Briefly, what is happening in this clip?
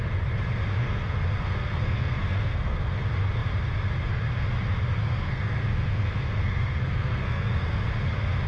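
Supercharged 2018 Sea-Doo RXT-X 300 personal watercraft running steadily at speed, its engine and Riva Racing free-flow exhaust loud under a constant rush of noise.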